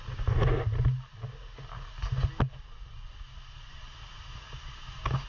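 Steady low wind rumble on the microphone over an even rushing hiss, broken by a few sharp knocks about a second, two and four and a half seconds in.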